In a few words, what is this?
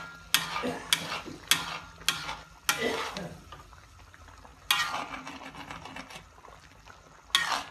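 ladle stirring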